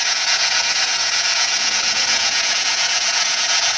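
Steady radio static hiss from a spirit box scanning FM frequencies, thin and without bass as if from a small speaker, with no voice coming through.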